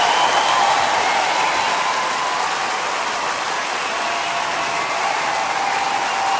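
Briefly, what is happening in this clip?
Audience applauding, with a few whistles.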